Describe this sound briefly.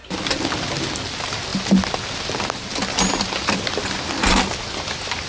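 Rain falling steadily, with scattered knocks and clunks as a heavy wet-vacuum canister on a wheeled dolly is moved and handled.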